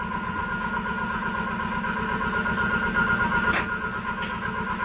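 Shop air compressor running steadily, a continuous hum with a fast low throb, while a tire is aired up through a hose. A sharp click about three and a half seconds in.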